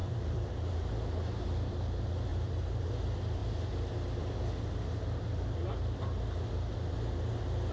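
Charter fishing boat's engine running with a steady low rumble.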